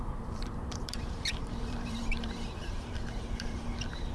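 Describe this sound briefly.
Daiwa BG spinning reel being cranked.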